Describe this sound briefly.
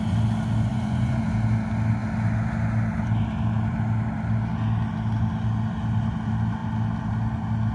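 John Deere 6620 Turbo combine running steadily while harvesting corn.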